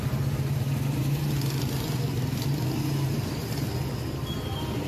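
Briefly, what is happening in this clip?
A motor vehicle engine running close by in street traffic, a steady low rumble.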